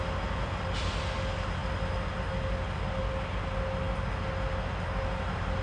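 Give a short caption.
EMD diesel-electric locomotive at the head of a loaded coal train running at low speed: a steady rumble with a constant whining tone over it.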